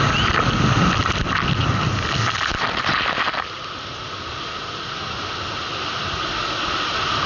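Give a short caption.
Water rushing and a raft sliding fast down a water slide, heard from a camera on the rider: a loud hiss of water and air.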